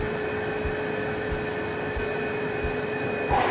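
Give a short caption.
Electric router running in a flattening sled over an end-grain cutting board, with a dust-extraction vacuum drawing through its hose: a steady motor whine.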